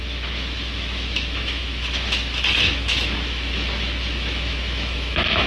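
A steady low hum of room or appliance noise, with a few faint soft taps about two and a half seconds in and again near the end.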